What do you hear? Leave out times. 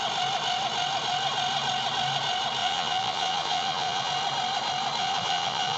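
2006 Huskee riding lawn tractor's engine at a key start.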